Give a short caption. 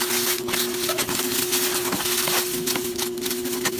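Packaging being handled while packing orders: rustling, crinkling and tearing with many sharp clicks.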